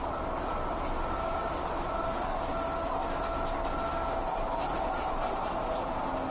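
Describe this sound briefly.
Bus under way: steady engine and road rumble with a faint whine.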